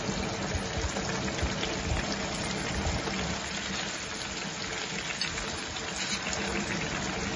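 Paella rice and stock simmering in a wide pan on a gas stove: a steady bubbling with small pops and soft low thumps throughout.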